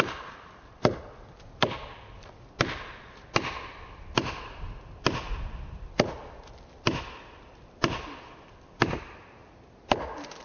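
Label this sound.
felling wedge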